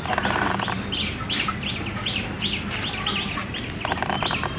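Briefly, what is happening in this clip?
Several birds chirping, with many short, quick notes, and a fast rattling trill coming in four short spells.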